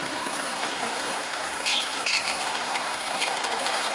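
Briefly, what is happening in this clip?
WhiteGMC Xpeditor automated side-loader garbage truck with an Amrep body pulling up to the curb.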